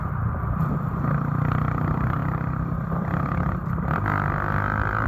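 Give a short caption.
Motorcycle engine running steadily at cruising speed, heard from on the bike, with a steady rush of air and road noise.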